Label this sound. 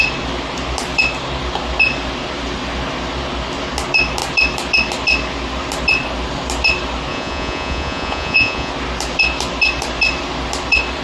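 keypad beep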